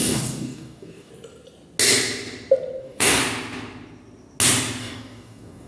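Three sharp smacks of a flat wooden stick striking an open palm, about a second apart, each dying away quickly, with a fainter click between the first two.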